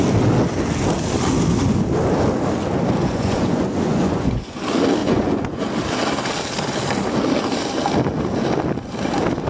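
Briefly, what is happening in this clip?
Steady rushing rumble inside a moving gondola cabin as it travels along its cable, with wind noise on the microphone.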